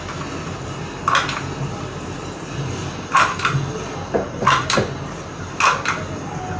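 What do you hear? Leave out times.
Hand-held lever-type sev press being squeezed over and over as besan dough is pushed through its die.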